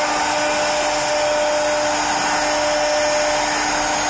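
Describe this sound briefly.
CNC router spindle running steadily while carving wood for a door panel: a continuous whine over steady cutting noise.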